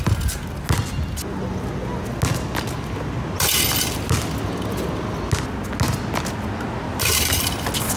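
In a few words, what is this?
basketball hoop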